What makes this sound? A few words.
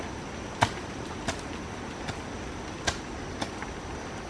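hand tool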